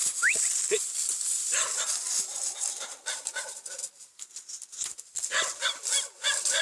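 A dog giving short yips and whines while tugging and leaping at a rope, with a few sharp clicks in between.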